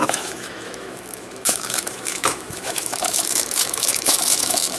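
Clear plastic shrink-wrap on a DVD case crinkling and tearing as it is peeled off by hand: scattered crackles at first, then denser and louder crinkling from about one and a half seconds in.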